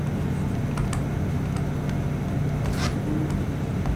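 A stylus tapping and scratching on a tablet screen as words are handwritten: a few sharp ticks and one longer scratchy stroke about three seconds in, over a steady low hum.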